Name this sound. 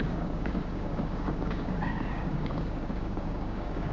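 car door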